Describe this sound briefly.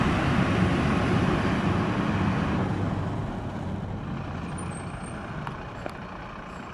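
Fire trucks driving past.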